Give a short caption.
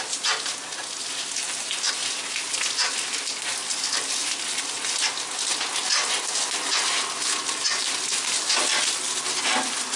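Plastic cling wrap crinkling and rustling faintly as it is handled and rolled around a sheet of dried mango leather.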